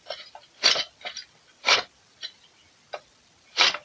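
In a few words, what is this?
lathe spindle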